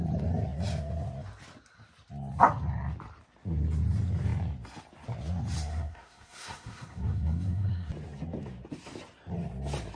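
Two dogs growling in play as they tug a plush toy between them, in a string of low growls each about a second long, with one brief sharp yip about two and a half seconds in.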